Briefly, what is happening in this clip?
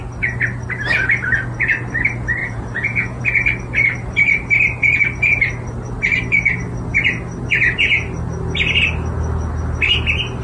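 A flock of house finches chirping.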